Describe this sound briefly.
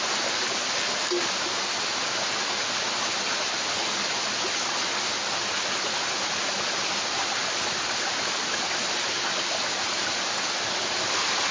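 Shallow rocky stream flowing steadily, water rushing and babbling over stones.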